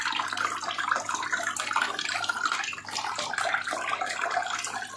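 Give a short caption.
Water splashing and trickling steadily down a small homemade tiered tabletop waterfall of stacked basins.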